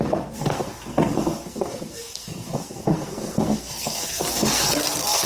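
Clear plastic stretch wrap pulled off a hand roll around stacked cardboard boxes: a dense hiss that starts about three and a half seconds in and builds to the end. Before it come scattered knocks and scrapes of cardboard boxes being handled, with faint voices in the hall.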